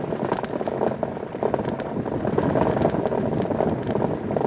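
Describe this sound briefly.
Iceboat's steel runner blade skating fast over hard pond ice: a loud, steady, rushing drone.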